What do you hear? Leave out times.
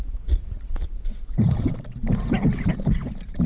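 Scuba diver breathing through a regulator underwater: bursts of rumbling, gurgling exhaust bubbles alternating with short hisses of inhaled air, repeating over several breaths.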